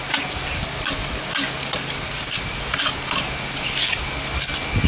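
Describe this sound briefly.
Coconut husk being torn off by hand on a fixed metal dehusking spike: an irregular run of dry cracking and ripping from the fibre, with a few dull knocks as the nut is driven onto the point.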